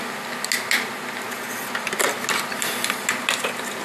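Several short, light clicks and taps at irregular intervals, about seven of them, over a faint steady background: handling noise as the camera is moved around the engine bay.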